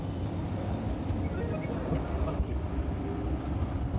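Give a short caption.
An electric city tram running, heard from inside the car.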